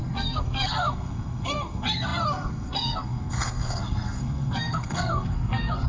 Montreal: St. Lawrence River at Verdun - St. Lawrence River at Verdun
equipment used: IRiver IFT-300 MP3 Player
Seagulls screaming on the ice of freezing St. Lawrence River at Verdun
QC, Canada, 15 February 2006, 17:00